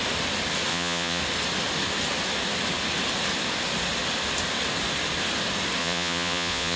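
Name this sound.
rain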